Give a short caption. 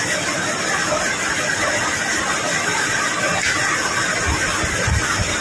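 Steady hiss of room tone with faint sounds of eating by hand: fingers mixing rice on plastic plates.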